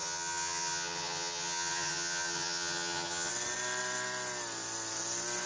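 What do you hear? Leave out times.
Backpack two-stroke petrol brush cutter running at high speed while cutting dry grass.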